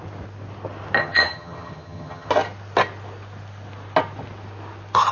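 Scattered clinks and taps of kitchen utensils against pots and a plate, about six in all, the loudest a short ringing clink about a second in, over a faint steady low hum.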